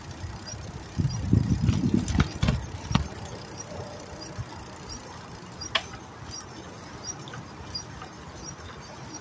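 Riding a bicycle: wind buffeting the microphone in low rumbling gusts for a couple of seconds, with a few sharp clicks and knocks from the bike over the road, the loudest about six seconds in. A faint, even ticking about twice a second runs underneath.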